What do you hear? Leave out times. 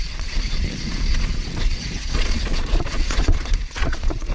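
Mountain bike descending a dirt trail at speed: tyres rolling over loose earth and the bike rattling over bumps, with wind buffeting the microphone as a low rumble.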